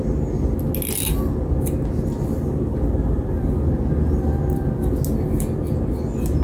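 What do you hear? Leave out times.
A plastic comb and fingernails scratching a scalp through short coiled hair: faint scratchy clicks over a steady low background hum.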